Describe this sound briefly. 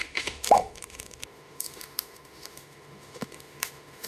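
Packaging being handled and opened by hand: cardboard and plastic wrapping crinkling and tearing, with light clicks and taps of plastic cups.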